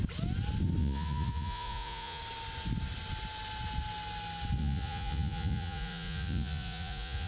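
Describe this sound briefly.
Cordless drill with a 7/32-inch bit drilling out a small hole in a fog-light bracket.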